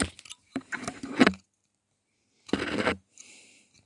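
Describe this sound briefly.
Pliers gripping and twisting the brass wires on a cane bassoon reed blank, heard very close as irregular scraping and crunching in short bursts with pauses between.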